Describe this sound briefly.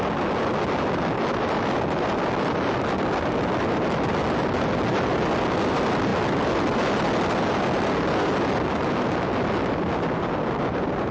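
Onboard sound of a race car at speed: the engine running hard under a heavy wash of wind noise on the microphone, loud and steady.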